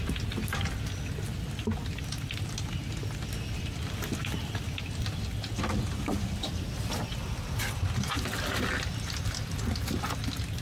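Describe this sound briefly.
Live shrimp and small fish, wet from the pond, being tipped and handled in a plastic basket and a foam box.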